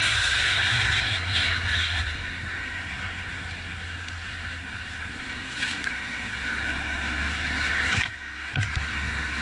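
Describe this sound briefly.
ATV engine running under load through snow, its note rising and falling.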